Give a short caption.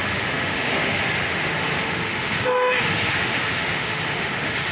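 Steady street traffic noise.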